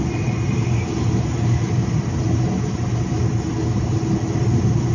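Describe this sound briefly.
Mercedes-Benz Actros 1853 truck's engine running steadily under way with an empty semi-trailer: an even low drone that holds constant, with a thin high whine above it.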